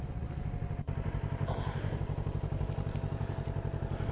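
Kawasaki Ninja 650's parallel-twin engine running steadily, heard close up from the bike, with a brief break about a second in.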